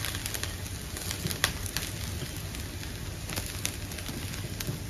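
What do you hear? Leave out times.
Silicone spatula scooping and scraping fried rice out of a nonstick frying pan onto ceramic plates, with a low hiss and scattered crackling clicks.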